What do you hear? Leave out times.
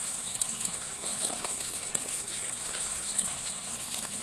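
Water trickling steadily through a bamboo-slat fish trap, with many small irregular ticks and splashes from a heap of small wet fish being handled, under a steady high hiss.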